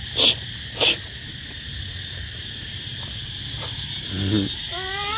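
Steady high insect chirring, like crickets, with two sharp knocks about half a second in. Near the end comes a short low call, then a run of quick rising calls.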